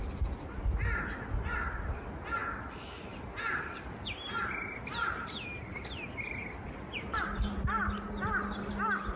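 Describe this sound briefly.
Birds calling in spring woodland.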